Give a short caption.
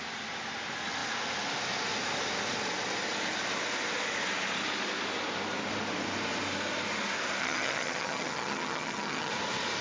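Class 150 Sprinter diesel multiple unit moving past along the platform, its diesel engines running and wheels on the rails.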